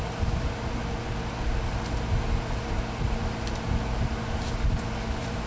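Steady low hum of room or equipment noise, with a few faint small clicks as the wire and fuse holder are handled and tightened.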